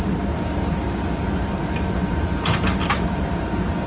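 Steady hum of a powered-up IGT slot machine, with a quick run of about three sharp clicks about two-thirds of the way in as the machine is handled.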